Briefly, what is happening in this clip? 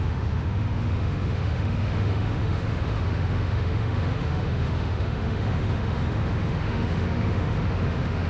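Steady low engine rumble of a slow-moving vehicle, with a faint steady hum over it.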